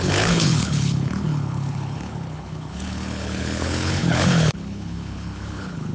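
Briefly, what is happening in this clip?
Kawasaki KLX110 pit bike's small four-stroke single revving up and down as it is ridden over dirt jumps and berms.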